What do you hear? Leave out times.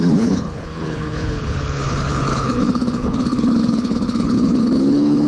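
Yamaha YZ125 two-stroke single-cylinder dirt bike engine under way, revving up and falling back over and over as the throttle is worked on a rough trail. It drops away briefly a few times as the throttle is rolled off.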